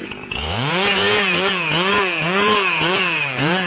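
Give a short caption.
An old two-stroke chainsaw revs up.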